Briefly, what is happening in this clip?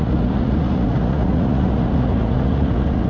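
Motorbike engine running at a steady cruise, with rushing wind and road noise.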